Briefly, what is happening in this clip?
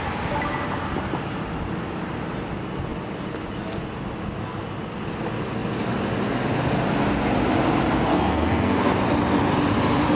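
Road traffic at a busy intersection.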